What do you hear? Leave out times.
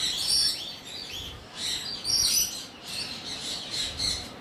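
A crowded aviary of parrots chirping and squawking, many short high calls from several birds overlapping without a break.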